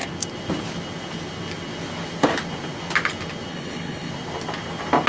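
Scattered light clicks and taps from handling the TV's power cable and plastic parts, with one louder clack near the end.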